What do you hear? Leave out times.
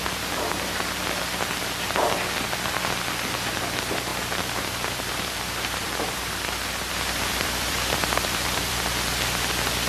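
Steady hiss and low hum of an old film soundtrack, with a few faint knocks now and then.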